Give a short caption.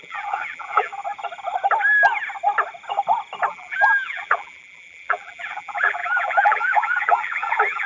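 Looped lure recording of rail calls mixed together: white-breasted waterhen, watercock and tikusan crake.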